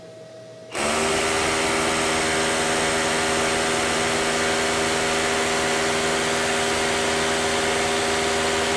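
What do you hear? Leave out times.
Milwaukee M18 FUEL 2912-20 cordless brushless SDS-plus rotary hammer hammer-drilling into concrete under full load.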